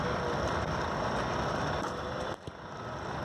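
Cricket bat striking a leather ball in the nets: a sharp crack a little over one and a half seconds in, with a second knock about half a second later, over a steady outdoor noise.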